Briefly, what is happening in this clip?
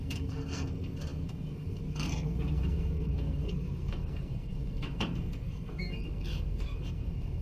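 Pickup truck engine running at low speed as it moves slowly while towing a car trailer.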